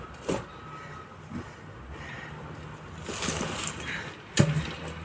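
A shovel working loose soil: scraping and earth sliding, with a light knock early on and one sharp, loud knock about three-quarters of the way through.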